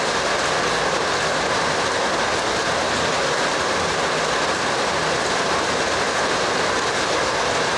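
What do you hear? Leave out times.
Loud, steady rushing noise that does not change, with no distinct events.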